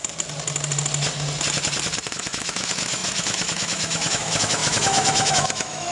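Airsoft guns firing rapid full-auto bursts, a fast string of sharp clicks that overlap and stop about five and a half seconds in.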